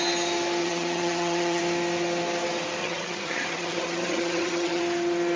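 Full-automatic horizontal baler running, a steady hum of several held tones over an even hiss, with its conveyor feeding shredded paper into the press.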